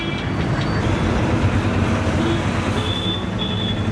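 Steady road traffic noise: the rumble of passing engines, with two short high beeps about three seconds in.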